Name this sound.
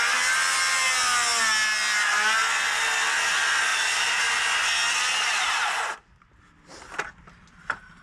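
power saw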